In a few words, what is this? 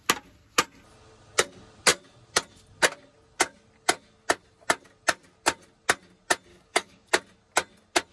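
hammer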